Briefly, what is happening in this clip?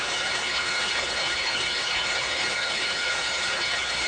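Belt grinder running steadily: a low motor hum under an even hiss from the moving abrasive belt, with a faint high whine, all holding at one level.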